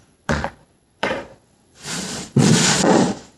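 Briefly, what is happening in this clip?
Newspaper packing rustling and crumpling in irregular bursts.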